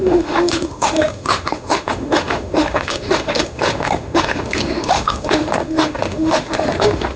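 A man chewing a mouthful of rice and curry close to the microphone: irregular mouth clicks and smacks, several a second.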